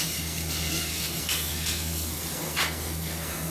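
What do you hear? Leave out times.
Hammer striking a metal punch against parts inside an automatic transmission case.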